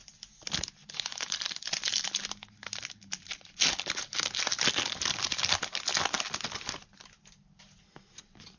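Foil wrapper of a trading-card pack being torn open and crinkled by hand, a dense crackling for about seven seconds. It dies down to faint rustling of the cards being handled near the end.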